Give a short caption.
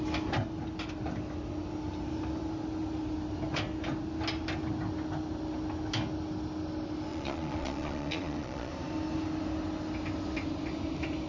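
Komatsu PC200 hydraulic excavator running close by.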